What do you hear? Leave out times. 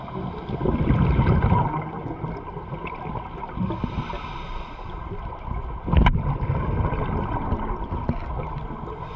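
Scuba diver breathing through a regulator underwater: a hiss on each inhale.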